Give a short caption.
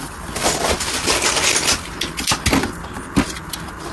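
Handling noise from thin plastic SureStop switch tubes being looped and routed by hand in a cupboard: scattered light clicks and knocks.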